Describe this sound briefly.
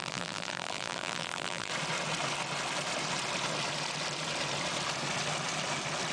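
Foaming water pumped out of a concrete outfall, pouring and churning into the waterway in a steady, loud rush.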